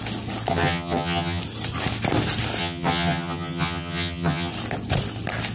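Hand kneading soft, margarine-enriched odading dough in a plastic bowl: irregular squishing and slapping, with the bowl knocking against the table now and then, the sharpest knock about two seconds in.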